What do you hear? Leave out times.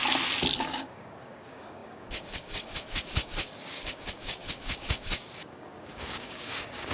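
Tap water running hard onto an apple that gloved hands rub clean.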